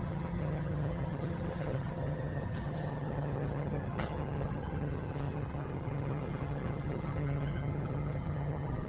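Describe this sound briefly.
MAN A22 (NL323F) city bus with a Voith DIWA 864.5 automatic gearbox, heard inside the cabin: steady diesel engine and drivetrain rumble with whining tones that slowly fall in pitch as the bus slows.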